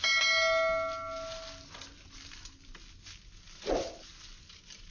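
A metal object struck once, ringing with a bell-like tone that fades away over about a second and a half. A dull knock follows near the end.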